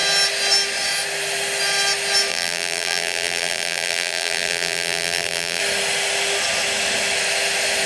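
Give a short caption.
A CNC router's spindle is running with a steady whine while its carving bit cuts relief into a wooden panel. The rasping of the wood being cut runs continuously underneath.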